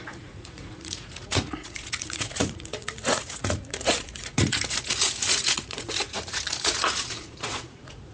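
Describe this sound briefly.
Trading card pack wrappers from a 2019 Bowman Draft Jumbo box being crinkled and torn open, along with taps and knocks from handling the packs and box.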